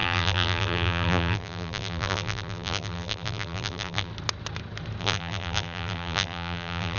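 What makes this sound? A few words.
tractor engine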